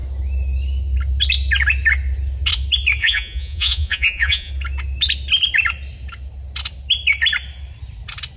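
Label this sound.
bulbul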